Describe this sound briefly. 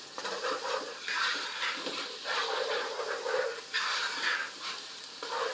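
Sliced onions and cumin seeds sizzling in hot oil in a pot while a spoon stirs them.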